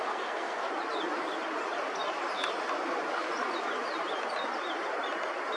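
Small birds chirping over a steady rushing background noise. The chirps are short, high and falling, about two or three a second.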